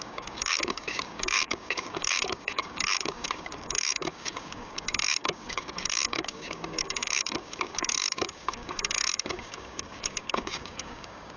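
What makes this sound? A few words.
clock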